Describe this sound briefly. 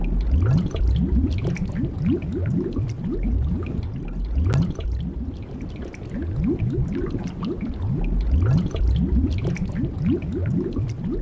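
Underwater ambience: a steady stream of low bubbling and gurgling, many small bubbles rising in pitch one after another.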